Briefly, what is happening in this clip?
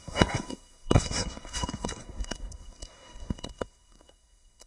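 Clicks, knocks and a longer clatter of handling as a LiPo battery lead and connectors are unplugged and plugged back in.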